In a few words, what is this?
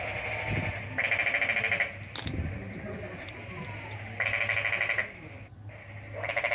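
animal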